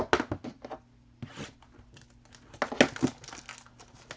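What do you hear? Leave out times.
Plastic wrapping being torn off a sealed hobby box of trading cards and the box and foil card packs being handled: irregular crinkling, crackles and taps.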